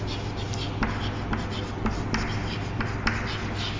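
Chalk on a chalkboard as a word is handwritten: a string of short, irregular taps and scratches as each letter is formed.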